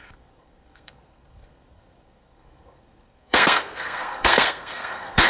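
Three shotgun shots about a second apart, each echoing across the open water, fired at passing ducks; the hunters take the shots for misses.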